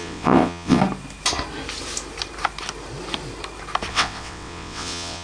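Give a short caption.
A Nokia X6 smartphone being set down on a table.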